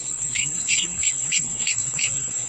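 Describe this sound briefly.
Steady high-pitched insect drone, like crickets or cicadas, with many short, irregular chirps scattered throughout.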